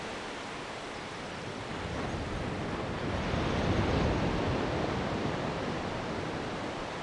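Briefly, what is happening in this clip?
Sea surf breaking on a sandy beach.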